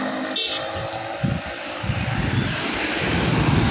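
Riding in an open-sided auto-rickshaw: a steady rush of wind and road noise, with the vehicle's engine running underneath.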